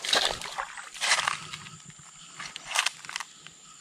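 Water splashing and sloshing beside a fishing kayak in three short bursts, about a second in, near the middle and again later.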